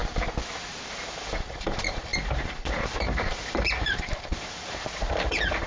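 A dog rummaging in a Christmas stocking of toys: irregular rustling and sharp clicks, with a few short high squeaks that bend in pitch.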